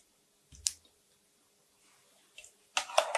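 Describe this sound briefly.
A serving spoon clicking a few times against the dishes.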